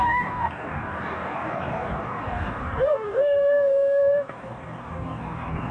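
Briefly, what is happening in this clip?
A small kiddie train ride running.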